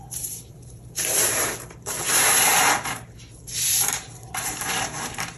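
Chunks of crushed fire glass poured out of a jar, rattling and clinking in several short runs, the longest and loudest about two seconds in.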